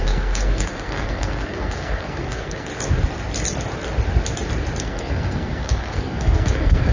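Snowfall ambience: faint, irregular light ticking and patter, with a low, uneven rumble of wind on the microphone that grows stronger near the end.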